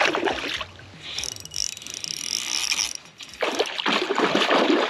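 A hooked trout splashing and thrashing at the surface twice, briefly just after the start and again for well over a second near the end, with a spinning reel being cranked in between.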